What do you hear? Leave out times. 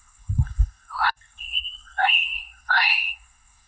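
Diademed amazon parrot calling: a run of about nine calls.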